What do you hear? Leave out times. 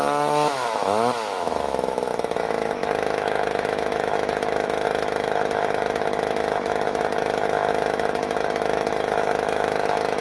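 McCulloch Power Mac 6 two-stroke chainsaw (32.8cc) running steadily at idle.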